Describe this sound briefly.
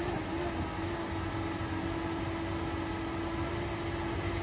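Barko 295B knuckleboom log loader running steadily with a constant hydraulic whine while its grapple handles a log.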